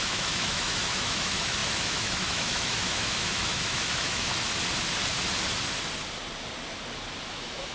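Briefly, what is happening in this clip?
Keila waterfall's water pouring over a rock ledge, a steady rush.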